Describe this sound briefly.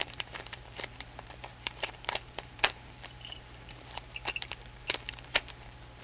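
3x3 Rubik's Cube being solved by hand: its plastic layers turned in quick, irregular runs of clicks and clacks. A steady low hum runs underneath.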